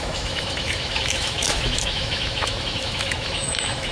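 Scattered sharp clicks and soft rustles close to the microphone, over a steady faint insect-like drone, with one short high chirp near the end.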